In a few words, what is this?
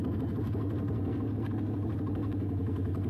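motorcycle engine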